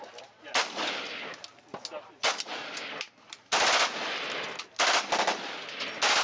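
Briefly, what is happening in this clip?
Automatic-weapon gunfire on an outdoor firing line: two single shots.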